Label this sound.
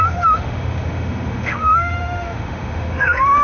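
kitten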